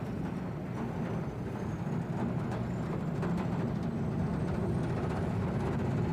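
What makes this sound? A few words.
ship engine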